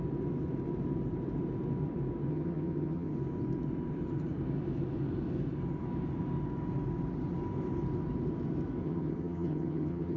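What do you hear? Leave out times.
Boeing 737-800 cabin noise in descent: a steady low rumble of airflow and engines, with a thin steady whine held throughout.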